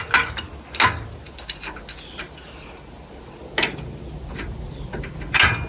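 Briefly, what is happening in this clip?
Short irregular runs of sharp metal clicks and clanks from hand tools being worked on the snow plow.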